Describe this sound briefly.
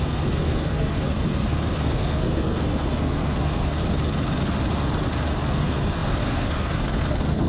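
Vintage motorcycle engine running steadily at riding speed, heard from on board with wind rushing over the microphone.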